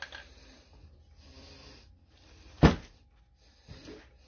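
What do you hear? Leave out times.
Clunks and knocks of a bolted-together two-stroke Yamaha crankcase being handled and turned over on a workbench.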